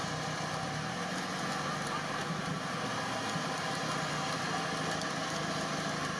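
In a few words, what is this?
4x4 engine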